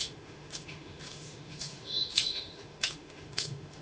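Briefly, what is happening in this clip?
Close-miked eating sounds of a person chewing egg curry and paratha: wet mouth clicks and lip smacks coming as a run of sharp, irregular clicks.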